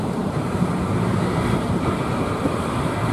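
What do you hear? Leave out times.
Wind buffeting the microphone over the rush of surf breaking at a river mouth, with the steady drone of wooden fishing boats' engines as they push through the waves.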